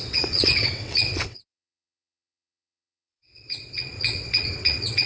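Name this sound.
squirrel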